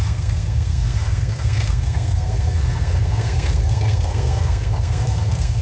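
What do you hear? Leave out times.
Electroacoustic collage: a steady low rumbling drone with faint scraping clicks over it, layered from recordings of an everyday object, the endless turning of a historical laundry mangle with plastic bottles squeezed between its rollers.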